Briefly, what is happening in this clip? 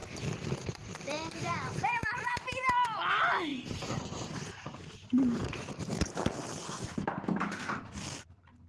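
Children's voices talking indistinctly and making play noises, over rustling and clicking from plastic toy figures being handled.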